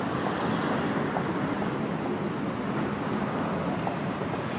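Steady city street noise of vehicle traffic and running engines, with no siren.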